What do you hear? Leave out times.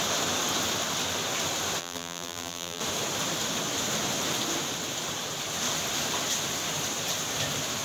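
Heavy rain falling steadily on corrugated tin roofing, with water streaming off the roof edge.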